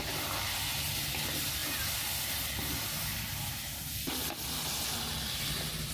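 Spiced chicken sizzling in a metal wok as the last of its braising liquid cooks off, with a few sharp clicks of a utensil against the pan. The sizzling cuts off suddenly near the end.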